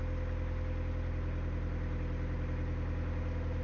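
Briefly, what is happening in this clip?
Narrowboat's diesel engine running steadily as the boat cruises, heard from the stern deck.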